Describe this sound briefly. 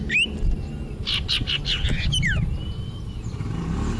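Caged sirtu (sirpu) songbird singing in repeated loud phrases: fast rattling trills, sharp falling whistles and a few short held whistles.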